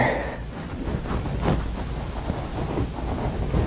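Light clicks and scraping of small metal parts as the bottom valve stem of an HTHP filter press cell is turned tight by hand, sealing the cell. A brief loud noise comes right at the start.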